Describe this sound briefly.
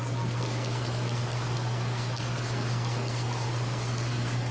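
Steady low hum under faint, scattered scratchy sounds of fabric protectant being applied to a fabric convertible top.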